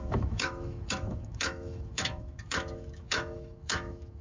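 A 10-pound hammer striking a half-inch-drive breaker bar again and again to shock loose a very tight brake caliper bracket bolt: about nine sharp metallic clanks, roughly two a second, each ringing briefly.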